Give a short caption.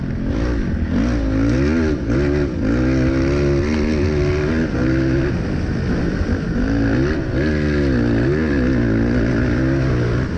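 Racing quad's engine at full race pace, revving up and down through the gears over and over.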